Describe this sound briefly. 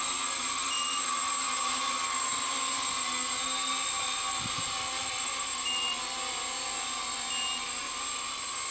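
Homebuilt quadcopter's four brushless motors and three-bladed props running with a steady whine.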